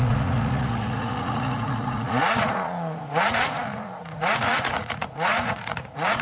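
Lamborghini Huracán Performante's V10 engine bursts into a loud, steady high idle, then is revved about five times in quick blips roughly a second apart, each rising and falling in pitch.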